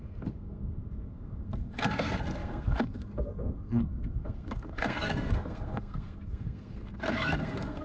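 Small Suzuki outboard being pull-started by its recoil starter cord three times, a couple of seconds apart; the engine turns over with each pull but does not catch.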